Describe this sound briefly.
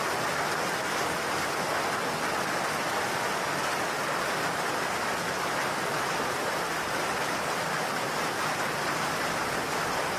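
Steady rain: an even hiss that holds the same level, with no distinct drops or other sounds standing out.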